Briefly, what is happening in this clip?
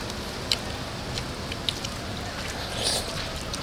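People eating with their hands: scattered small clicks and smacks of chewing and handling food.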